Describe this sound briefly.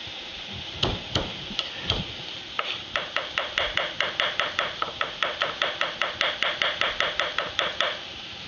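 Chef's knife chopping garlic on a wooden cutting board: a few single knocks.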